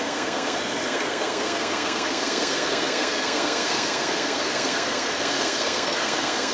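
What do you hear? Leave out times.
EC135 medical helicopter's turbine engines running on the ground with its rotor turning.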